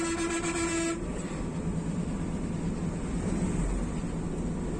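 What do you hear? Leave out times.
Volvo B11R coach driving at speed, heard from the driver's cab, with a steady engine and road rumble.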